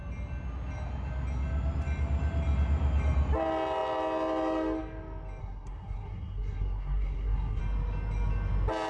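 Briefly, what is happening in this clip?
Freight diesel locomotive horn sounding in long, loud blasts over the low rumble of the locomotives, with the grade-crossing bells ringing.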